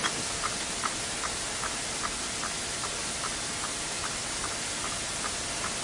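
Solar dancing pumpkin toy's swinging mechanism ticking faintly and regularly, about two to three ticks a second, as it hits its end stops. The ticking shows that the light, about 550 lux, is still enough for it to swing fully to its limits.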